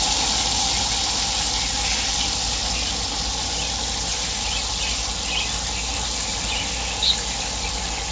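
Two whole tilapia deep-frying in hot oil: steady sizzling with small crackles, and one sharper pop late on.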